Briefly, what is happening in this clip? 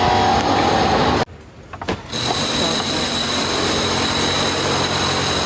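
Loud, steady power-drilling noise from construction work.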